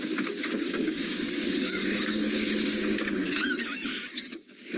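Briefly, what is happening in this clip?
Open safari vehicle creeping off-road through long grass, its engine running while grass and twigs brush and snap against the body in a stream of clicks.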